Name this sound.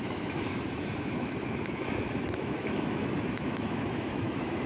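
ocean waves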